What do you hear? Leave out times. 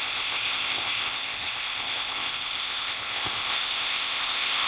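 Marinated bulgogi beef sizzling on a hot electric hot plate.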